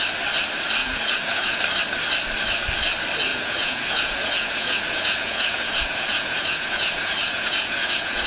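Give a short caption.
Heat gun blowing steadily into a metal pot while a spoon keeps stirring green coffee beans, the beans rattling against the pot in an even rhythm.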